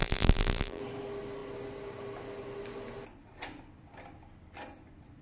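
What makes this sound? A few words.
welding arc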